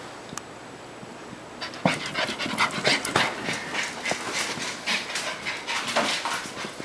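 Border Collie puppy panting rapidly close to the microphone, starting about one and a half seconds in.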